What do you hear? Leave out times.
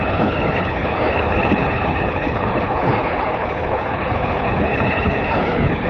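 Adventure motorcycle engine running at low speed, its pitch rising and falling gently as the throttle changes.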